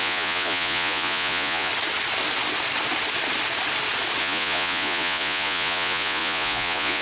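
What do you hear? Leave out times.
Water from a small waterfall cascading over a rock face: a steady, bright rushing hiss that does not change.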